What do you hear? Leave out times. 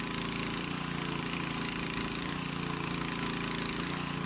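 An airless paint sprayer rig running steadily while its gun sprays roof coating: a motor drone with the hiss of the spray.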